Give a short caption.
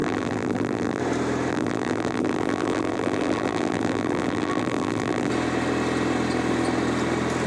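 Small engine running steadily at a constant speed.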